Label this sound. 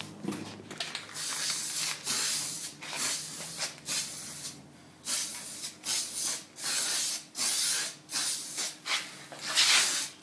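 spray can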